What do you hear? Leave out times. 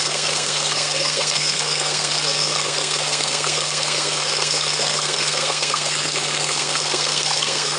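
Small forest stream splashing steadily over rocks in a little cascade.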